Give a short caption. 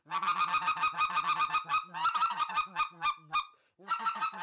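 Specklebelly goose call blown by mouth, voicing low scratch notes that break sharply upward into squeals, as the air is increased and the tongue slammed forward.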